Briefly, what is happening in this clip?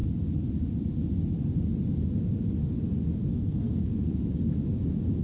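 Steady low rumble of an airliner cabin in flight: engine and airflow noise heard from inside the cabin.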